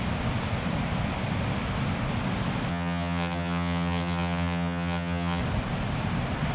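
Steady wind buffeting the microphone in a low, fluctuating rumble, mixed with the continuous wash of breaking surf.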